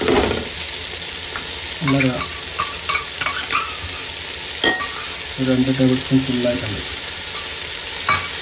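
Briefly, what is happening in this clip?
Food sizzling in a hot pan while a spoon stirs and scrapes, with scattered clicks of metal on metal.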